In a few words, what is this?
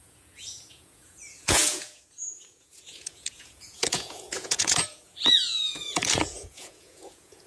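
air rifle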